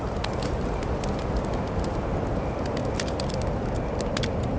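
Campfire crackling: scattered, irregular snaps and pops over a steady low background rumble.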